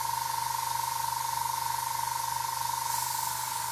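Airbrush hissing as it sprays black paint onto model landing-gear wheel hubs, with a brief stronger burst of spray a little after three seconds in, over a steady high-pitched whine.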